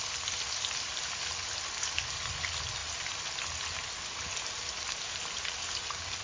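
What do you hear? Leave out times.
Whole scored fish sizzling in hot oil in a nonstick wok.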